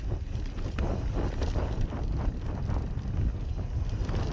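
Mountain bike riding fast down dry dirt singletrack: a steady rumble of wind on the microphone and tyres on the trail, with frequent short rattles and knocks as the bike goes over bumps.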